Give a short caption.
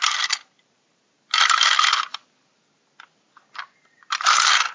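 A plastic toy train car being handled, clicking and rattling in short bursts with pauses.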